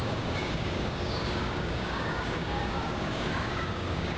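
G scale model trains running, a steady rumble with a few short, faint high squeals.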